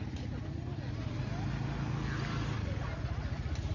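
Open-air market bustle: a motorbike engine running low and steady with a fast even pulse, under scattered voices talking in the background.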